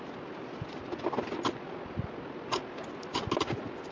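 Loose coins clicking and clinking against each other and a drawer bottom as they are gathered by hand into a small plastic cup. The clinks come in scattered clusters from about a second in and are busiest near the end.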